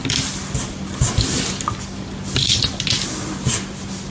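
Rubber loom bands being stretched and laid across the plastic pegs of a Rainbow Loom: a few light clicks and short rustles, the loudest a little past halfway.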